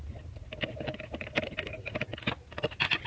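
Screwdriver clicking and scraping on the screws and steel needle plate of an industrial straight-stitch sewing machine, in small irregular ticks, with a brief burst of louder clicks and clatter near the end.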